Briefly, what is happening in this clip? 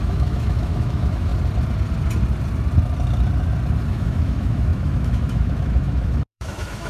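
Antique engines idling and running slowly and steadily: a vintage tractor, and a 1913 International Auto Buggy chugging past, with voices in the background.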